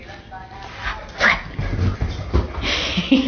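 Small chihuahua-mix dog giving a short rising yip about one and a half seconds in, with dull knocks and rustling as it scrambles about on a blanket-covered couch.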